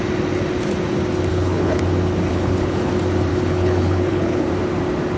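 Steady mechanical hum with one constant tone, joined about a second in by a deeper drone, over continuous outdoor background noise.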